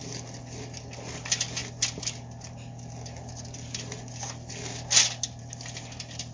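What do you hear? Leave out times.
Knife slicing raw chicken breasts on a foil-lined pan: scattered soft crinkles, taps and wet handling noises.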